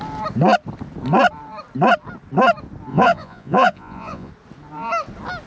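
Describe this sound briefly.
Goose honking: a few softer calls.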